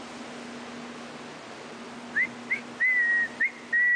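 A person whistling, starting about two seconds in: two short rising chirps, a longer held note that dips slightly, another chirp, then a held note. A steady hum and hiss run underneath.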